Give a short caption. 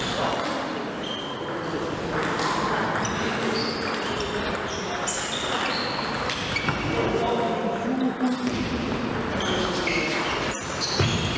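Table tennis ball being hit back and forth in rallies: short pinging knocks of the celluloid ball off the rubber bats and the table, with voices in the hall behind.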